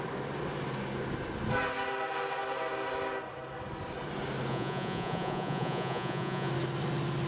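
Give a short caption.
Nathan K5LLA five-chime air horn on diesel freight locomotives, sounding a series of long and short blasts as the trains approach and pass. Between the blasts a passing train's wheels rumble on the rails and a locomotive engine hums steadily.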